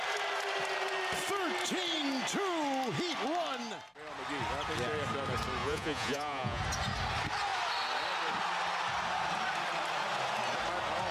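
Televised basketball game sound: arena crowd noise with a ball bouncing on the hardwood and sneakers squeaking as players move. The sound drops out briefly about three and a half seconds in, then the same kind of court and crowd sound resumes.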